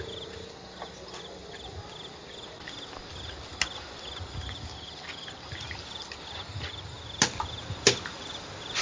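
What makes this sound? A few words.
insect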